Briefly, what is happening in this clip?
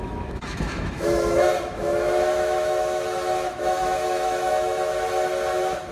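Steam locomotive chime whistles. A multi-note whistle sounds three long blasts over the rumble and clatter of a moving train.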